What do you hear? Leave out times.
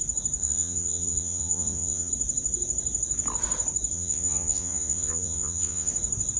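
Insects chirring outdoors.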